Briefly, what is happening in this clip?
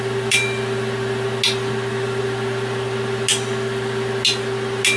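Plug-in ice-cube relays clicking on and off about a dozen times at irregular intervals, each a sharp click with a short metallic ring, as the CNC controller's relay outputs are switched. A steady electrical hum runs underneath.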